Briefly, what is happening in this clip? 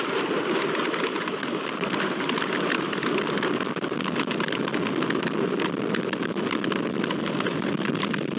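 Heavy rain pouring down steadily, with countless drops ticking close by through the continuous hiss.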